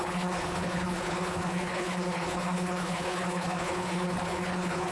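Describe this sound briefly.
DJI Mavic 2 Pro quadcopter's four motors and propellers in flight, heard from a camera mounted on the drone itself. They make a loud, steady hum at one even pitch with a layer of rushing noise, unchanged throughout.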